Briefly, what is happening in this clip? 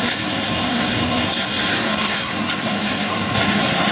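Compact tractor's engine running steadily, driving a Sauerburger Wiesel side-mounted flail mulcher.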